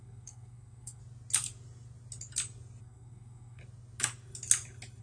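Scattered, irregular clicks of a computer mouse and keyboard in use, some in quick pairs, over a faint steady low hum.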